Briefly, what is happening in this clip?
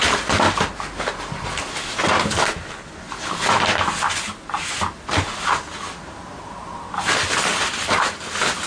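Irregular rustling and scuffing of a rotary cat toy's nylon fabric cover as a cat bats and pounces at it, with sharper knocks now and then. The toy's small motor whirs faintly underneath, turning the wand under the cover.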